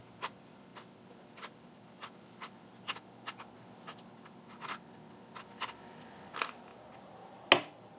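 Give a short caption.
Official Rubik's brand 3x3 cube being scrambled by hand.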